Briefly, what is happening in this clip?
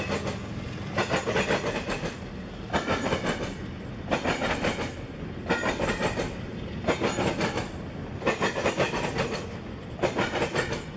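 A CSX freight train passing.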